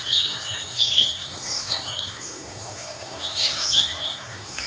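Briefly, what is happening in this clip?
Bird chirps repeating throughout, short calls coming in clusters, over a steady, high insect drone.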